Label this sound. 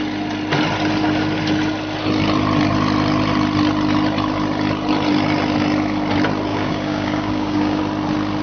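tractor engine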